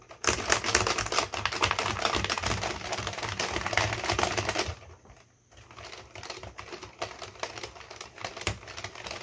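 Typing on an Oki GE 5632H keyboard with linear gourd-spring switches and PBT dye-sub keycaps: rapid, dense keystroke clatter with a somewhat hollow sound. It breaks off about four and a half seconds in and resumes lighter and sparser after a second's pause.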